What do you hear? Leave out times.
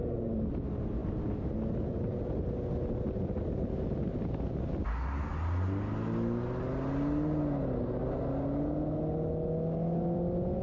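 Corvette V8 starting up with a short flare of revs that settles into a steady idle.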